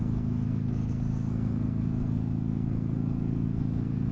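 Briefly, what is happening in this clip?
Buell XB9R's air-cooled V-twin engine running at a steady cruising speed, heard from the rider's seat over the rush of riding wind.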